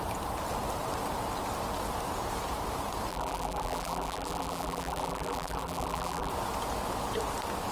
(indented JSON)
{
  "title": "Highland Water, Minstead, UK - Rain, stream, passing cyclists, child in the distance",
  "date": "2017-01-01 14:46:00",
  "description": "Tascam DR-40 in the rain",
  "latitude": "50.88",
  "longitude": "-1.65",
  "altitude": "63",
  "timezone": "Europe/Berlin"
}